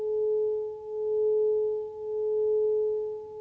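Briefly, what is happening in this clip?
Metal singing bowl sung by rubbing a wooden mallet around its rim.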